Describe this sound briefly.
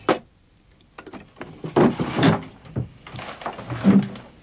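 An irregular series of wooden knocks, thunks and clatters as an old wooden door is pushed open and the doors and drawers of a worn wooden dresser are handled and things are moved about.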